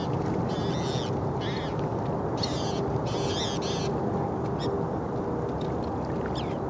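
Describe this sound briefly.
Steady rumble of distant highway rush-hour traffic.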